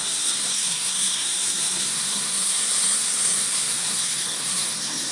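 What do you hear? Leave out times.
Airbrush make-up gun spraying.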